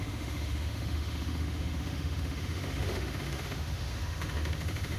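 Engine of a small open goods vehicle running steadily as it drives along, heard from its open cargo bed as a steady low rumble.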